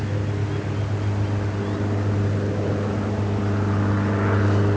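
A steady low motor drone holding one pitch, growing slightly louder toward the end.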